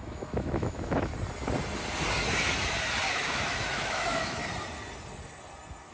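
Express passenger train passing close at speed: a loud rush of wheel, rail and wind noise with a few sharp knocks as it arrives and a falling tone as it goes by, dying away about four and a half seconds in.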